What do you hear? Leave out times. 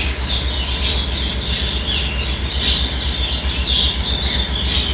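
Caged towa-towa seed finches singing: fast, continuous runs of sharp chirped notes with brief pauses, over a steady low hum.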